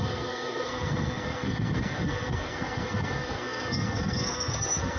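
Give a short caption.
Milling machine drilling out a stripped intake-manifold bolt hole in an aluminium two-stroke motorcycle cylinder to heli-coil tap-drill size.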